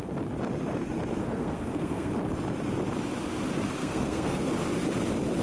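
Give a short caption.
Strong wind buffeting the microphone over surf breaking and washing up a pebble beach, a steady rush of noise.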